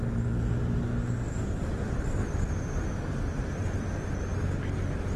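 Honda CB300 single-cylinder motorcycle riding at road speed, with wind rushing over the microphone. The engine's steady note fades under the wind noise after about a second and a half.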